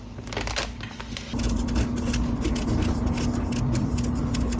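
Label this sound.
crinkling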